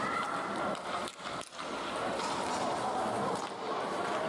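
Hockey skates scraping and carving on the ice rink during play, with a few sharp knocks mixed in.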